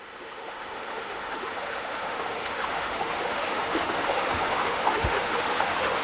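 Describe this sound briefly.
Steady running-water sound of a small rock waterfall spilling into a pond.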